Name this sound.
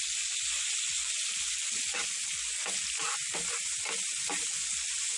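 frying vegetables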